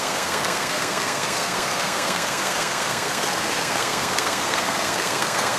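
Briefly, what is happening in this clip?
Steady rain falling in a dense patter.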